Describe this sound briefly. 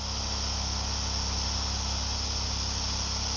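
Chainsaw engine running hard as the bar cuts into a plastered wall, its note dropping and picking back up several times under load.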